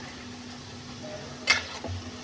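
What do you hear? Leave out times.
Onion pakoras in gram-flour batter deep-frying in hot oil with a steady sizzle.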